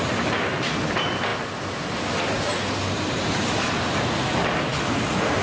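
Automatic plywood sanding machine and its roller conveyor running, a loud, steady machine noise with a few short clicks.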